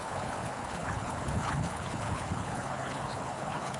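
Hoofbeats of a horse trotting on sand arena footing.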